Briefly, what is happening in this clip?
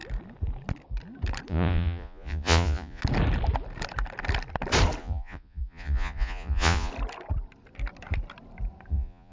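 Red-bellied piranhas in a feeding frenzy, recorded underwater: churning, bubbling water broken by many sharp knocks and cracks, coming in loud, irregular bursts.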